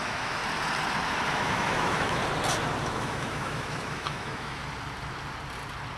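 Hot-rodded 1931 Ford Model A coupe, fitted with a 4.3-litre V6 and dual exhaust, driving past. Its low engine rumble and road noise grow louder, then fade away. The sound cuts off suddenly near the end.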